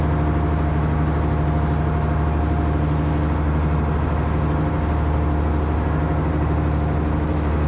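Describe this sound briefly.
Fishing boat's engine running steadily while the boat is underway, a constant drone with the rush of water from the hull and wake.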